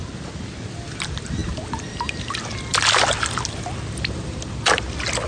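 Shallow lake water splashing briefly as a hand lifts a snail out, about three seconds in. About two seconds later there is one sharp knock, the loudest sound.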